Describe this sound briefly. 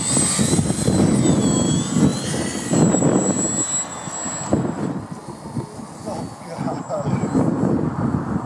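Motor and propeller of a radio-controlled eagle model plane whining.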